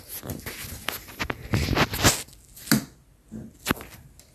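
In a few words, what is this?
rustling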